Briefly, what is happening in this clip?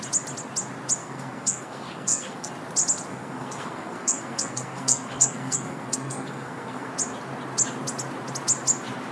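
Bird chirping: many short, high chirps at irregular intervals, over a faint steady low hum.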